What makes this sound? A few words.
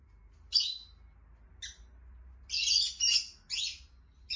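parrot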